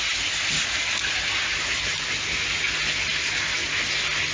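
Steady water hiss with a faint low hum underneath, and one sharp click about a second in.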